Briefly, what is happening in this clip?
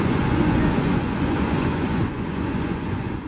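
Heavy ocean surf surging and crashing into a narrow rock chasm, a continuous rush of churning water.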